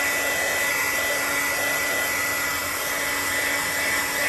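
Handheld craft heat tool blowing steadily to dry wet ink-sprayed watercolor paper, a constant rushing air noise with a faint steady whine.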